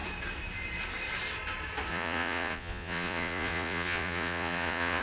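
Canon Advance 4245 office copier running a copy job: a steady motor hum with the whir of paper being fed and carried through toward the finisher, swelling twice, with a sharp click about two and a half seconds in.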